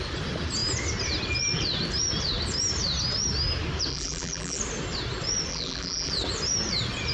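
Small woodland birds singing: a steady run of short, high chirps and arched whistles, over a low background rumble.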